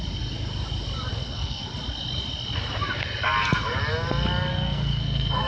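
Steady high-pitched chirring of night insects over a low background hum. In the second half come two drawn-out calls that fall slightly in pitch, with a sharp click just before the first.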